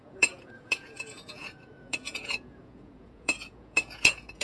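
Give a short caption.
Spoons clinking against plates and bowls as people eat porridge: a run of short, sharp, irregular clinks with brief ringing.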